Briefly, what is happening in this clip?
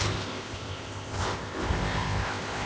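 Toyota AE86 Corolla GT-S's 1.6-litre twin-cam four-cylinder engine running steadily as the car pulls away.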